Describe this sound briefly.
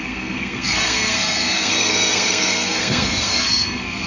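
Large wooden panel scraping and rubbing against the wooden bed frame as it is lowered into place.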